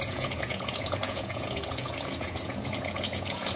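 Chicken curry sizzling in its separated oil in the pot on the stove, with scattered small pops and ticks.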